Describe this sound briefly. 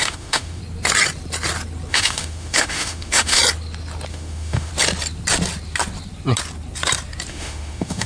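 Small metal hand trowel chopping and scraping into hard, stony soil.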